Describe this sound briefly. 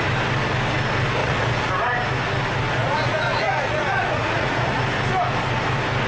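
Steady low drone of a fishing boat's engine, with indistinct voices over it in places.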